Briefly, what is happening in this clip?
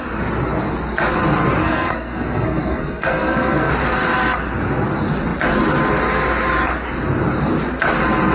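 Hot water extraction carpet wand drawn in repeated strokes over carpet, its suction hissing steadily and changing in tone with each stroke.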